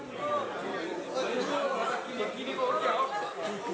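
Many people talking at once in a large, echoing hall: overlapping chatter with no single voice standing out.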